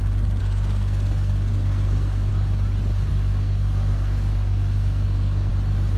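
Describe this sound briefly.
A river ferry's engine running steadily under way: a constant low hum that does not change.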